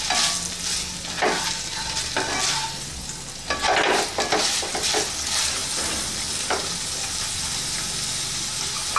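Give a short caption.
Sliced boiled chicken sizzling in melted butter in a non-stick frying pan. A plastic spatula scrapes and knocks against the pan now and then as the chicken is stirred.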